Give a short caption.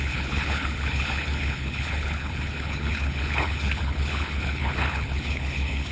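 A catamaran's bow moving through open water: a steady rush of water against the hull, with wind buffeting the microphone as a low, fluttering rumble underneath.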